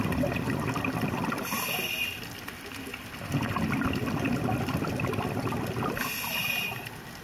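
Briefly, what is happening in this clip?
A scuba diver's regulator breathing underwater.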